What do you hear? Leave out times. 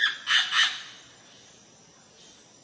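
Amazon parrot calling.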